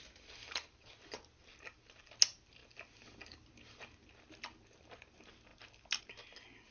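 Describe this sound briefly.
Close-miked chewing of a chicken gyro in a soft flour tortilla with cucumber and onion: scattered sharp wet mouth clicks and smacks.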